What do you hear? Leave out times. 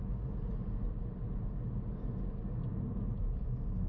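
Steady low rumble of a car's engine and tyres heard from inside the moving cabin.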